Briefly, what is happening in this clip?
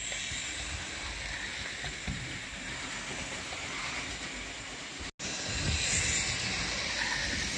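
Hornby 'Smokey Joe' OO-gauge model tank engine running round the layout with its wagons.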